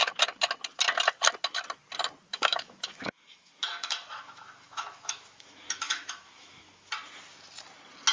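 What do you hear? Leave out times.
Metal clinks and clicks of an exhaust header pipe, its flange bolts and hand tools being fitted onto the engine's cylinder head.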